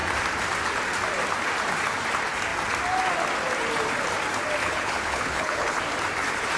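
Concert-hall audience applauding steadily, with a few faint voices calling out over the clapping.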